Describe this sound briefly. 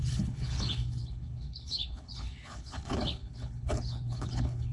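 Packing tape on a cardboard box being cut open with a hand cutting tool.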